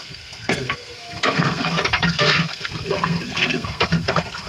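Long-handled metal ladle stirring a large aluminium pot of liquid mutton curry, sloshing the liquid and scraping and clinking against the pot. The scrapes and clinks come irregularly, starting about a second in.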